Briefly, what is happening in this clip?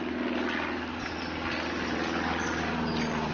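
An engine hums steadily and loudly, its pitch shifting a little.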